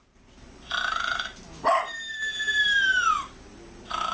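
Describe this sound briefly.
A dog barking and yipping again and again in quick, irregular bursts.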